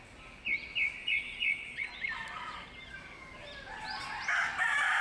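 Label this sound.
rooster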